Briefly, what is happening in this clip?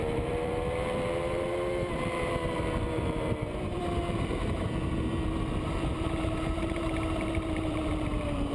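A 2007 Yamaha R6's inline-four engine running at high revs, heard onboard at speed. The pitch rises and falls with throttle and gear changes.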